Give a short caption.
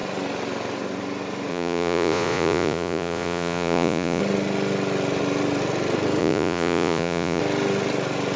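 Lawn mower engine running steadily with a droning hum.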